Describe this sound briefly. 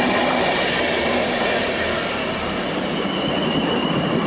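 Electric multiple-unit passenger train running through the platform.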